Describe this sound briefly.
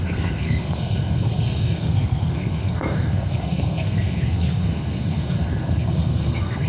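Sharp cracks of a cricket ball on bat and concrete pitch in the practice nets.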